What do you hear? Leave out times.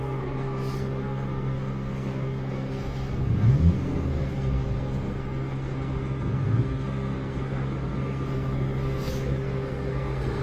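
Motor-driven wooden oil press (chekku) running steadily while crushing groundnuts, a low machine hum with a few sharp clicks now and then.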